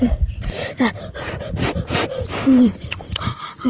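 A person makes short vocal sounds that fall in pitch, four times, among soft clicks and rustling from hands handling the cooked mushrooms.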